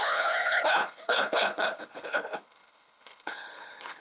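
A man laughing: a drawn-out first laugh, then a quick run of short laughs about half a second in, with a fainter sound near the end.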